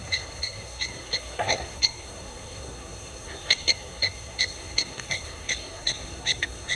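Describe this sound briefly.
Blacksmith lapwings giving their metallic 'tink-tink-tink' alarm calls, mobbing an African harrier-hawk.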